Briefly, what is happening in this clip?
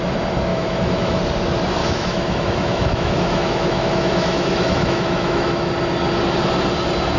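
Freight train's diesel locomotives, a Union Pacific unit leading Norfolk Southern units, approaching and running past.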